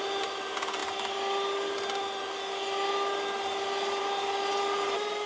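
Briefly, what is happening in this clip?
Electric mixer with whisk beaters whipping mashed potatoes with milk.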